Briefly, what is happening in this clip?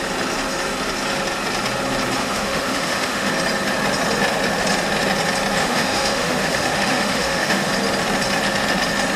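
Centre lathe running steadily, its spinning chuck and gear train giving a constant mechanical hum with several steady whining tones, while the turning tool cuts a small metal workpiece.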